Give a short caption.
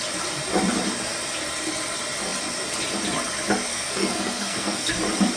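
Bathroom sink tap running steadily while hands are rinsed under it, with irregular splashing as the water hits the hands and basin.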